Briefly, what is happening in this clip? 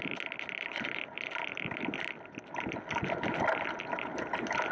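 Bicycle rolling over a gravel and dirt trail, picked up through a handlebar-mounted camera: steady tyre crunch with many irregular rattling knocks from the bike and the mount.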